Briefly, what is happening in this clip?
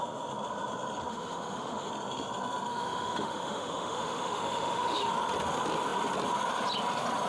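Small 16mm-scale garden railway locomotive running along 45mm-gauge track, a steady whirring with a hum that grows louder as it approaches, with a few sharp clicks.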